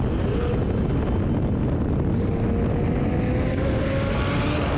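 Big-turbo BMW 335i's turbocharged straight-six pulling hard at speed, its note climbing steadily for about four seconds, then dropping near the end, over heavy wind and road noise.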